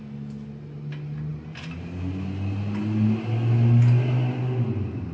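A motor or engine running with a steady hum that shifts in pitch a few times, growing loudest about three and a half seconds in, then easing off.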